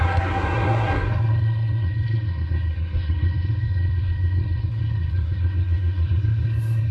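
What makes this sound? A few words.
train horn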